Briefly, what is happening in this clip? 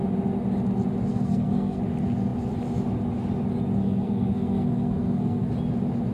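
Steady engine-like hum, held at one constant pitch throughout.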